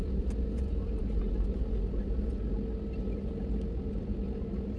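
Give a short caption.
Steady drone of an airliner cabin.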